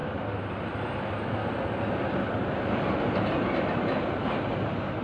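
Container tractor-trailer passing on the road: steady engine and road noise that grows a little louder about two and a half to three and a half seconds in.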